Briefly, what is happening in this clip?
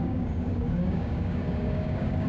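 Scania K270UB bus's rear-mounted five-cylinder diesel engine pulling along the road, heard from inside the passenger saloon, with a whine that rises and falls in pitch with road speed.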